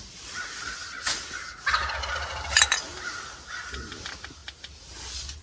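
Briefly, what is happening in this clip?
Wild turkey gobbling.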